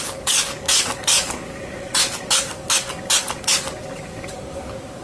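Pump-action mist bottle of makeup setting spray sprayed at the face: ten quick short hisses in two runs of five, the second run starting about two seconds in.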